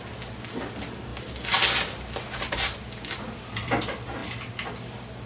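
Fabric rustling and light handling as padded cloth pieces are folded and pressed flat by hand, with a short louder rustle about two seconds in and a few small taps.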